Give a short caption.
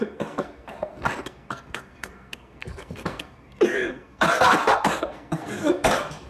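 A young man's loud, breathy fits of laughing and coughing in short bursts, with short knocks from the phone being handled.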